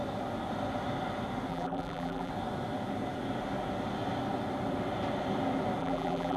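Boeing 777-300ER's GE90 jet engines running at low taxi thrust: a steady whine over a rushing noise, swelling slightly about five seconds in.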